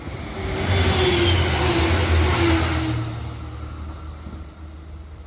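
A train passing close by at speed. The sound swells about half a second in, peaks for a couple of seconds with a deep hum and a tone that drops slightly in pitch as it goes by, then fades away.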